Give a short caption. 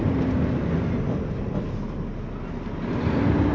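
Mack garbage truck's engine running as the truck drives slowly, heard from inside the cab.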